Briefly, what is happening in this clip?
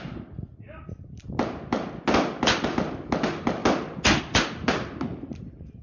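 A rapid, irregular run of about two dozen gunshots, each with a ringing echo. Among them are shots from a .45 Colt single-action revolver. There are far more shots than one six-shot revolver could fire, so other shooters on the range are firing too.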